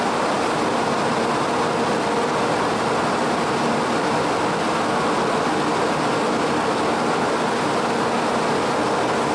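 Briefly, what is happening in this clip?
Steady, unchanging whirring hum of a Taiwan High Speed Rail 700T trainset standing at the platform, its air-conditioning and equipment cooling fans running, with a few faint steady tones in it.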